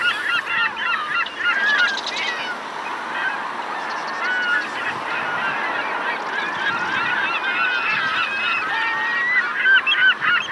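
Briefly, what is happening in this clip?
A large flock of birds calling, many short wavering calls overlapping without a break, swelling louder a few times.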